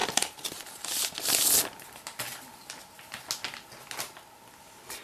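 Clear plastic protective film crinkling and rustling as it is handled and peeled on a tablet keyboard dock. The crinkling is densest and loudest over the first two seconds, then thins to fainter, scattered rustles.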